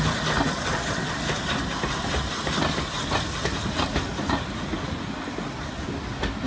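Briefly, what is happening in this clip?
The whistle of Flying Scotsman.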